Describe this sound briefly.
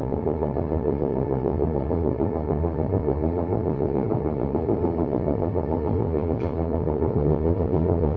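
Bakerloo line 1972 stock train running at speed, heard inside the passenger car: steady rolling noise of wheels on rail with the whine of its traction motors, the pitch of the whine rising slowly.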